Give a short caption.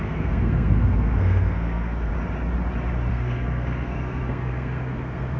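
Car engine idling while stopped, heard from inside the cabin as a low steady hum.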